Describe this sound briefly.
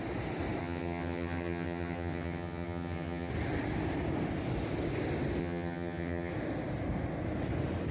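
Wind buffeting the microphone over surf washing onto the beach, a steady rushing with no pauses.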